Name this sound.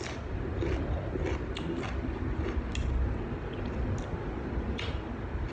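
chewing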